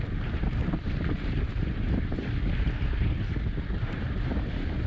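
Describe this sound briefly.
Steady wind noise buffeting the camera microphone on a bicycle riding at about 32–45 km/h, over the rumble of its tyres on a dirt and gravel forest track.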